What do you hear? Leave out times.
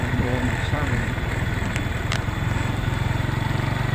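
Motorcycle engine running at a steady cruising pace, heard from the rider's seat.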